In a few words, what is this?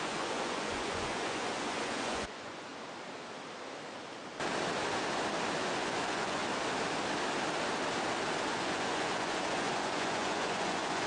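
river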